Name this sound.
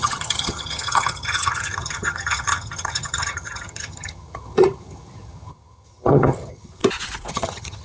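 liquid pouring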